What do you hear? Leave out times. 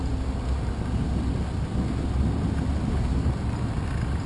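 Steady wind rumble and road noise from a bicycle riding over wet pavement, picked up by a handlebar-mounted camera.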